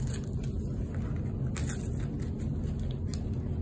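Light rustling and a few soft clicks as a paper sticker pack and its stickers are handled, over a steady low hum.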